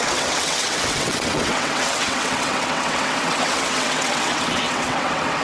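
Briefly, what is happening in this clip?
A boat's engine running steadily with a constant hum, under a wash of wind and sea noise.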